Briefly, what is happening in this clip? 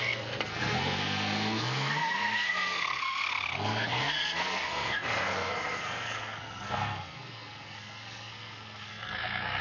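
Car spinning its rear tyres in a burnout, with a steady high tyre squeal over an engine held at high revs.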